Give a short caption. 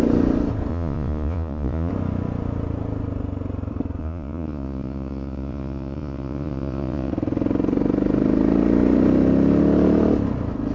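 Adventure motorcycle engine heard from the rider's position while riding.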